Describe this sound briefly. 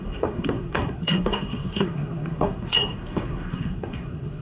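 Cutlery clinking against china plates and glasses at a meal.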